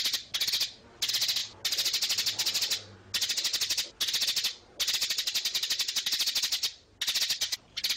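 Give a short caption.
Sparrows chirping loudly and rapidly in a dense run of high, sharp chirps, broken by a few brief pauses. It is a sparrow lure call, a recording played to draw sparrows into a trap.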